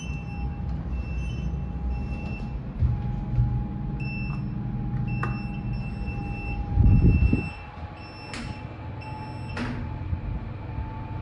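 Passenger lift sounding short, high warning beeps in a repeating pattern while its doors are held open, over a steady hum. About seven seconds in, the doors shut with a loud thump, followed by two sharp clicks.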